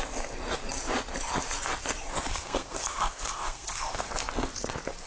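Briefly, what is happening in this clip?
Close-miked biting and crunching of a block of frozen foam ice: a continuous fine crackling as the frosty ice breaks between the teeth, broken by several louder crunching bites.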